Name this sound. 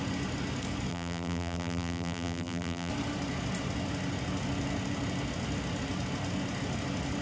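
motor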